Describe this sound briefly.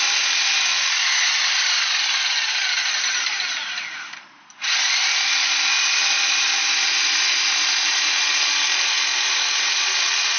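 Bosch PST 800 PEL jigsaw running steadily as it cuts a laminated chipboard panel.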